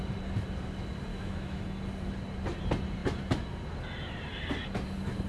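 Passenger train coach rolling slowly into a station, heard from its open door: a steady low rumble and hum, with a handful of sharp wheel clicks over rail joints about two and a half to three and a half seconds in.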